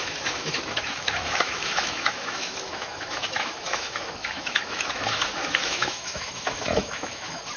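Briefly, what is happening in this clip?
Pig grunting a few short times among crackling and rustling in the undergrowth.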